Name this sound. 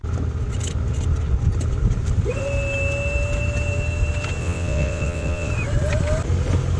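motor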